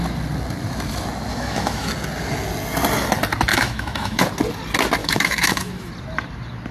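Skateboard rolling on a concrete bowl, then a run of sharp clacks and knocks from the board and wheels between about three and five and a half seconds in.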